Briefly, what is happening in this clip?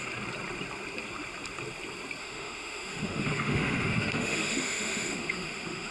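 Underwater recording of scuba breathing.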